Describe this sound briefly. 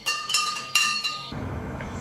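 A spoon stirring borax into hot water in a glass jar, clinking rapidly and irregularly against the glass with a ringing chime. It is dissolving the borax to make a saturated solution.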